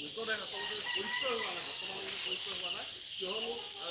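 Steady, high-pitched chorus of insects such as crickets, shrilling without a break.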